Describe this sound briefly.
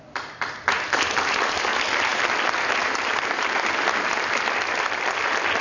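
Audience applauding.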